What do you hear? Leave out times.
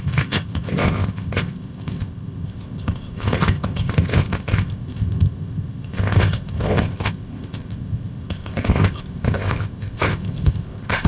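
Dry soap being cut with a knife: a run of crisp, irregular snaps and scrapes as the blade goes through the bar.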